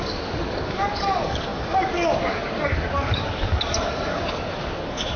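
Arena crowd noise with a basketball being dribbled on the court and a few faint shouts.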